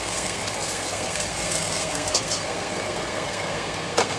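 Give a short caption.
Rohu fish frying in oil in a kadai: a steady, low sizzle over a constant hum, with a couple of sharp clicks of the metal spatula against the pan.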